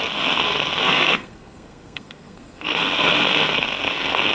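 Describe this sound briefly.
Shortwave static hiss from a Grundig Satellit 650 receiver's speaker as it is tuned across the 13–14 MHz range.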